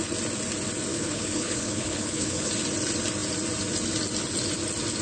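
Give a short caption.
Eggplant slices frying in oil in a nonstick pan: a steady sizzle, with a steady hum underneath.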